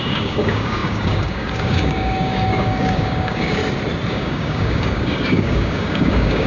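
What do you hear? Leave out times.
Passenger train running, heard from inside the carriage at an open barred window: a steady rumble of wheels on the rails.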